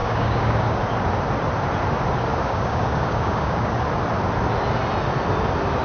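Steady outdoor background noise, an even low hum with no pauses, with a few faint high chirps around the middle.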